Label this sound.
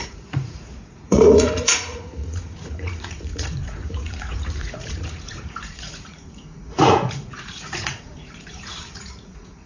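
water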